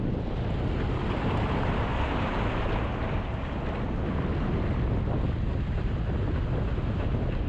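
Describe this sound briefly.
Wind buffeting the microphone, with sea waves washing beneath it in a steady, loud rush.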